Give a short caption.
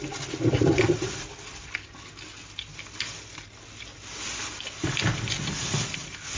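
Oysters being handled and shucked with a knife: scattered clicks and scrapes of shell and blade, with a plastic bag rustling.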